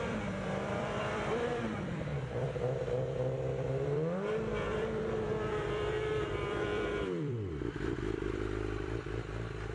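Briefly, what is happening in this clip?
BMW S 1000 RR superbike's inline-four starts up and idles.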